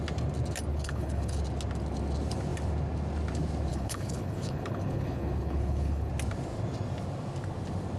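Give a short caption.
GMC pickup truck driving, heard from inside the cab: a steady engine and road rumble.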